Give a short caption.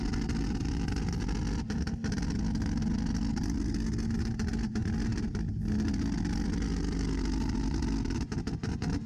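A car engine revved and held at a steady high rev, with rapid crackling from the exhaust as it spits flames.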